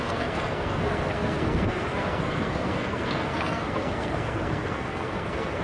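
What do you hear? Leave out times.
Wind rushing over the microphone as a steady noise.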